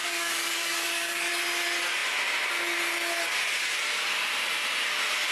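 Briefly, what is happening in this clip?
A few sharp, ringing taps of a hammer on a punch held against a steel pommel on an anvil.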